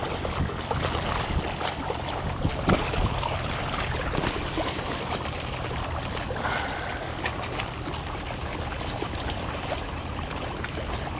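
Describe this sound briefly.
Small sea waves washing and splashing against the rocks at the water's edge, with wind rumbling on the microphone.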